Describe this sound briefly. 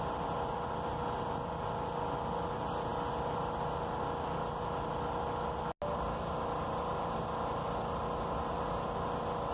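Steady engine and cabin hum heard from inside a vehicle, with a few held tones over a low rumble.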